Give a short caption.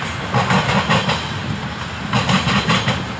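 Freight train of covered hopper cars rolling past, its wheels slamming over a railroad crossing diamond.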